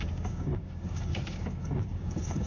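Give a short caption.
Car engine idling steadily, heard from inside the cabin as a low hum.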